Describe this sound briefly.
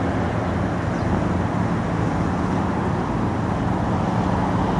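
A steady low mechanical hum over a rumbling noise.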